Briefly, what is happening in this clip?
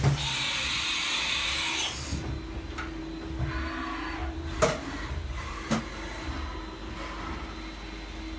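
CNC vertical milling machine's spindle spinning a stirrer in a glass of coffee.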